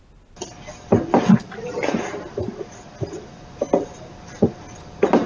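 Scattered sharp clicks and knocks on web-conference call audio, against a hiss that switches on just over half a second in. They belong to the clicking fault that runs through this recording.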